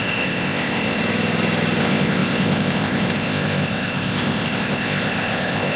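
John Deere garden tractor's engine running steadily while towing a loaded water-tank cart across ice: an even hum with a faint high whine over it.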